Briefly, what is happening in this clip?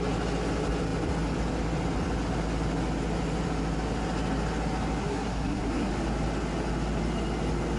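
Tracked mini combine harvester's engine running steadily as the machine drives across the yard on its tracks.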